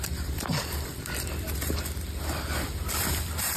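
Bare hands scraping and digging in loose soil, with scattered small crackles and snaps of dry twigs and leaves.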